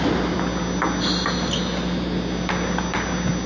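Table tennis ball bouncing between points: five light, sharp clicks, two about a second in and three about two and a half seconds in, with a few short high squeaks in between.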